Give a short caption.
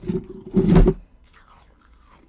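Powdery ice circles being chewed close to the microphone.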